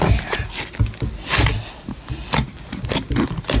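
Large foam-bead slime being stretched and poked by hand, giving irregular sticky pops, clicks and crackles.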